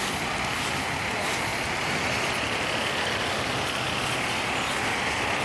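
Steady outdoor background noise: an even hiss and low rumble with no distinct events.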